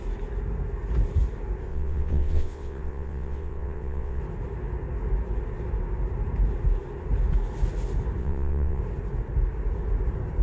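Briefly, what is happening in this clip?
Road and tyre noise inside the cabin of a Tesla Model 3 electric car driving on a country road: a steady low rumble with no engine sound, broken by a few brief thumps.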